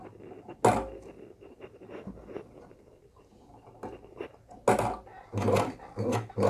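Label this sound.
sewing machine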